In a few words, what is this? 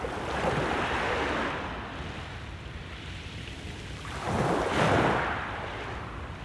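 sea waves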